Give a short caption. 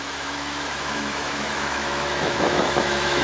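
Small outboard motor running steadily and growing gradually louder, with water rushing past the hull.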